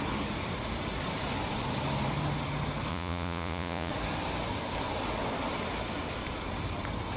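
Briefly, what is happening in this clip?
Road traffic on a wet street.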